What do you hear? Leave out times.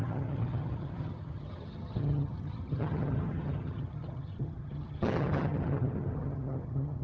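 Artillery fire and shell explosions: a series of about six heavy booms, each trailing off in a long low rumble.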